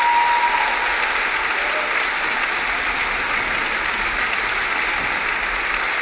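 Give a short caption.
Large audience applauding in a concert hall.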